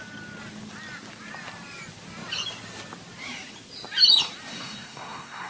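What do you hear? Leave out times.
German shepherd and Siberian husky puppy play-wrestling and vocalising.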